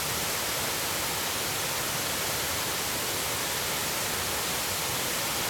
Waterfall
Zoom H2n MS+XY +Sptial Audio